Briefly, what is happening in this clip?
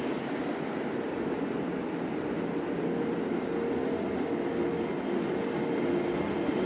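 Nagoya subway train on the Tsurumai Line pulling away, its electric traction motors giving a rising whine over the rumble of the cars as it picks up speed.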